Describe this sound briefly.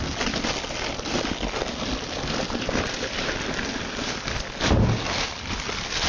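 Clear plastic bag crinkling and rustling close to the microphone as it is pulled off a new battery charger: a dense, continuous crackle.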